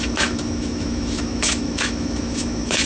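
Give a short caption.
A deck of tarot cards shuffled by hand, the cards slapping together in about seven irregular soft snaps. A faint steady hum runs underneath.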